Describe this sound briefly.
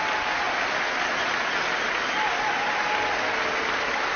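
A large audience applauding steadily.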